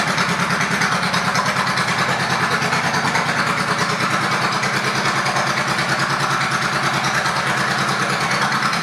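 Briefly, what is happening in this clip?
2003 Honda VT1100 Sabre's V-twin engine idling steadily through its aftermarket Cobra exhaust pipes.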